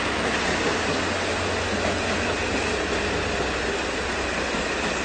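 KiHa 183 series diesel multiple unit pulling into the station platform: the rumble of its wheels on the rails over a steady low hum from its diesel engines.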